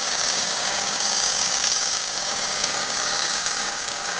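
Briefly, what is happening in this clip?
Handheld grinder running steadily against steel, cutting away a misplaced tack weld.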